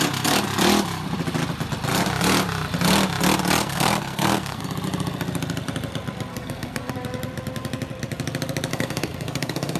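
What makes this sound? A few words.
mini bike engine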